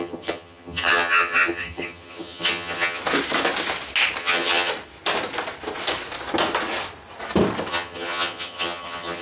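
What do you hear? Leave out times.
A folded life-size cardboard cutout being opened out and handled: stiff cardboard rustling, scraping and knocking.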